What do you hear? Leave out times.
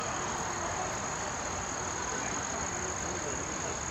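Insects, crickets by their sound, trilling in a steady, unbroken high-pitched drone over faint outdoor background noise.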